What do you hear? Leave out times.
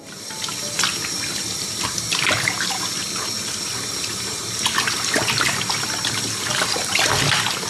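Water running from a tap.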